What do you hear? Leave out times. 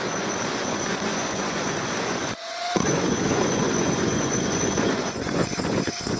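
Angle grinder running against a steel knife blade, grinding it with a steady hiss and a whine from the motor.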